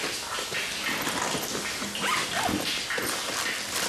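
Footsteps and the rustle of a handbag being picked up and opened, with a short high squeak about two seconds in.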